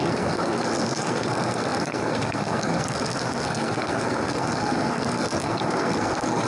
La Couarde-sur-Mer, France - Winkles eating
During the low tide, recording of hundred winkles eating on the rocks. The microphones were buried beneath the algae.